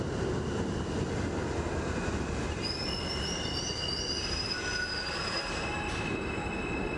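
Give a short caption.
Metro train pulling into an underground station: a loud, steady rumble of wheels on rail.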